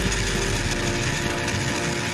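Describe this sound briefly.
Small DC electric motor of a homemade toy auto-rickshaw whirring steadily as the toy drives itself along.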